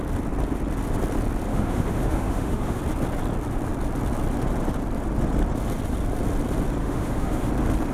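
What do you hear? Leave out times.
Steady rush of wind and wet-road noise from a Royal Enfield Himalayan motorcycle riding at highway speed in rain, with its single-cylinder engine running underneath.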